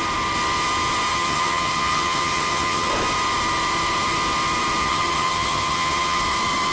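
Onboard audio of a 5-inch FPV quadcopter in fast forward flight: its four brushless motors (Hyperlite 2405, 2522kv, on a 5S battery) and HQ 5x4.3x3 tri-blade props whine at a steady high pitch that dips slightly at the start, over a constant rush of air noise.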